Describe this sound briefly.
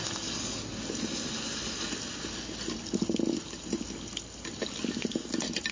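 Water poured onto a hot brass-and-steel artillery shell fuse, the metal hissing and sizzling steadily as the water boils off in steam.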